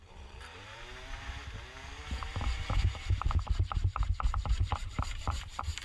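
Hand pruning saw cutting through a small ash branch: a few slower strokes with rising squeals from the blade, then fast, even strokes from about two seconds in.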